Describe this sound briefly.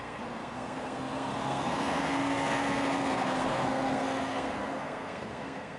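Ikarus articulated diesel bus approaching and passing close by.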